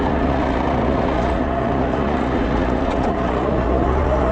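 Loader's diesel engine running steadily under load, heard from the cab, its pitch rising near the end as the revs climb.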